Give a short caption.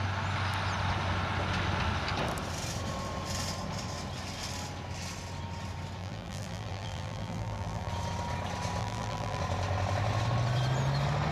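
Farm machinery engines running.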